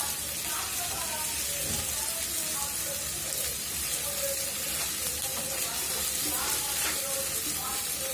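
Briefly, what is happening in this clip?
Sliced onions with ginger-garlic paste and salt sizzling steadily in hot oil in a non-stick frying pan, with a spatula stirring them through.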